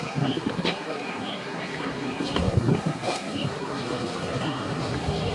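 Wind buffeting the microphone in uneven low gusts, strongest about two and a half seconds in, with a bird repeating a short rising chirp about once a second.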